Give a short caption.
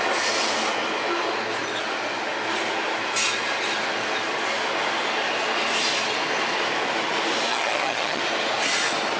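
Double-stack intermodal freight train rolling past, its steel wheels making a steady, loud rumble on the rails. Brief high-pitched wheel squeals break through a few times.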